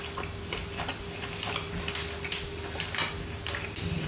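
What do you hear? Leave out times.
Metal knife and fork clicking and scraping against a plate while cutting meat.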